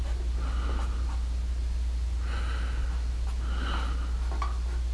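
Three slow breaths close to the microphone over a steady low electrical hum from the breaker panel, a hum whose cause the owner doesn't know (main breaker or a branch breaker).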